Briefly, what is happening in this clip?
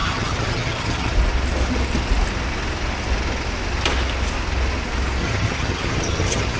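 Parked fire engines idling: a steady low engine rumble under general street noise.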